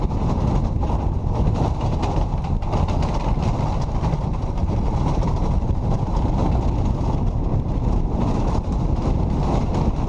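Bobsled's steel runners sliding fast down an ice track, heard from inside the sled: a loud, steady rumble with constant fine rattling chatter.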